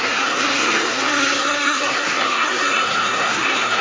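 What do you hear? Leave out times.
Motorcycle at highway speed, about 130 to 145 km/h: heavy, steady wind rush on the microphone over the engine's drone, its pitch drifting slowly up and down.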